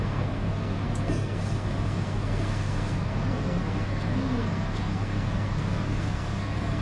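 Steady low hum of restaurant room noise, with a few faint clinks of chopsticks and spoons against bowls.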